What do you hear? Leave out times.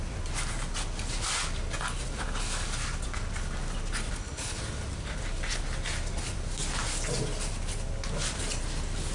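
Thin lavash flatbread rustling and scraping faintly as hands fold it and roll it up over a bamboo mat, in short irregular rustles.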